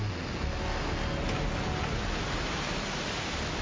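Blue Origin New Shepard rocket lifting off, its BE-3 liquid-hydrogen engine giving a loud, steady rushing noise of rocket exhaust.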